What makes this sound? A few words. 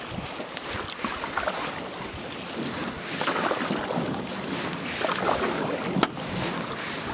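canoe paddling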